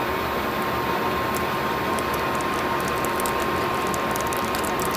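Steady, loud whir of the space station's ventilation, with a constant hum running through it. Over it come scattered light clicks and rustles of hands working a roll of adhesive tape and copper wire, and these grow more frequent in the second half.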